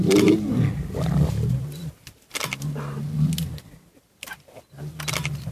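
Male lions growling in low, drawn-out grumbles as they rub heads and bodies together in a greeting that reinforces their social bond. The growls come in three spells, with short crackles of dry grass between them.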